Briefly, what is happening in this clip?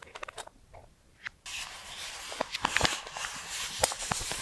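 A few light paper rustles and taps.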